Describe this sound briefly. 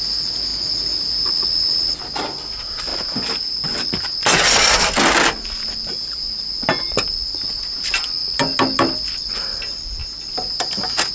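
Crickets trill steadily in a high, unbroken tone. Over them come scattered clinks and taps of cooking utensils and a saucepan lid.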